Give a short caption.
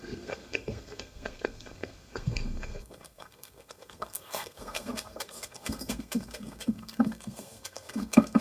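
Close-miked eating by hand: chewing mouthfuls of rice and egg curry with green chilli, with many short wet clicks and smacks, and fingers mixing rice against a metal plate.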